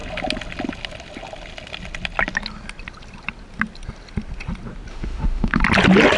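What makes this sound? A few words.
water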